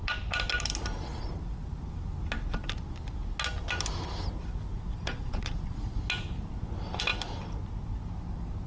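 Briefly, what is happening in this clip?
Ratchet and socket snugging down the aluminium crankcase side cover bolts on a Tillotson 212 small engine: scattered sharp metallic clicks and clinks, some ringing briefly, over a low steady hum.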